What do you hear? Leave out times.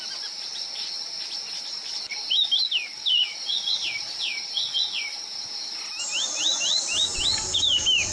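A small songbird calling in repeated groups of quick, high, down-slurred chirps over the steady high drone of insects.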